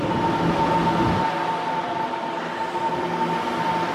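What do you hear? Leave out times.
Taiwan Railway EMU700 electric multiple unit slowing along the platform to a stop: steady rolling rumble of the cars with a steady electric whine.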